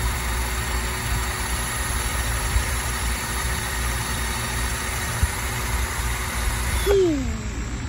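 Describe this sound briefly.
Cordless drill spinning a small paint-covered canvas.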